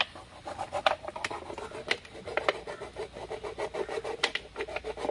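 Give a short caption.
A small knife sawing through a thin plastic drinking bottle.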